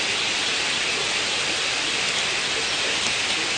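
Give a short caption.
Jungle ambience.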